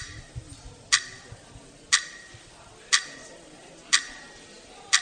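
Quiz timer ticking once a second, six sharp ticks, counting down the contestants' answering time.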